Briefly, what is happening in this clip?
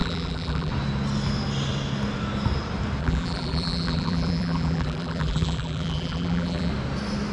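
Basketball game in play on a gym court: a ball bouncing and short high squeaks scattered throughout, over a steady low hum.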